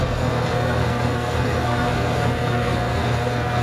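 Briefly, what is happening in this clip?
Vintage Toastmaster 4425 box fan switched on high.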